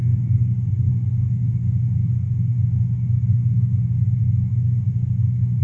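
Steady low hum of room tone, with a single faint tick near the end.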